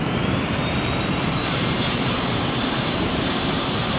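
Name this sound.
machine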